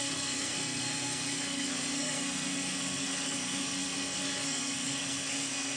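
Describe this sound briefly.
Power drill boring a 3/32-inch pilot hole through the sheet metal of a 6-inch stovepipe. After a short burst.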